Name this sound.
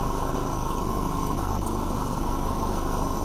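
machine hum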